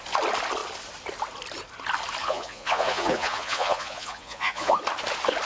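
Water splashing and sloshing in a shallow muddy stream as a person wades and snatches at the water with his hands. A few short rising squeaky calls break through the splashing.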